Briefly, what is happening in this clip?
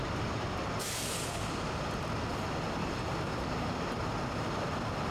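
R160 subway train pulling away along an elevated steel line, its wheels and motors running steadily.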